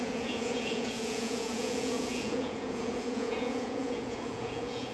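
Tokyo Metro 8000 series subway train running at a steady speed through a tunnel, heard from inside the car: a continuous rumble of wheels on rail with a steady motor hum.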